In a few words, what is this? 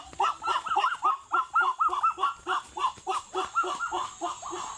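dog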